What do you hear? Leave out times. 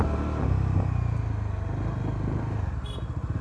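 Bajaj Dominar 400's single-cylinder engine running as the motorcycle is ridden.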